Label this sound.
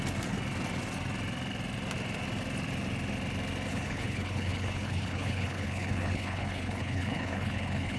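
golf cart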